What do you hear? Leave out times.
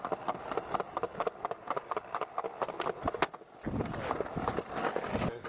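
Skateboard wheels rolling over stone paving slabs, with many sharp clicks and knocks from the wheels and board, as the board is ridden up onto a stone wall.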